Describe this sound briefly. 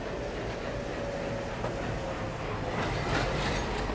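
Passing train hauled by an ALCO diesel locomotive: a steady rumble of engine and rolling wheels that grows louder.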